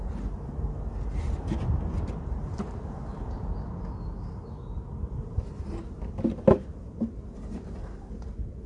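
Honeybees buzzing faintly around an open hive. A few sharp knocks come near six and a half seconds in as the hive's metal roof is handled; the loudest is one clunk.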